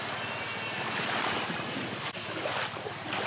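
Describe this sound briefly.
Small waves breaking and washing up a sandy beach.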